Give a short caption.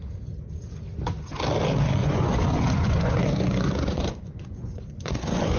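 Packing tape on a cardboard shipping box being slit open with a knife.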